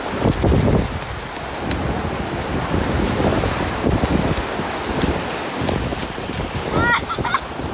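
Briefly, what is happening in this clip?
Ocean surf washing up a beach, a steady rushing wash.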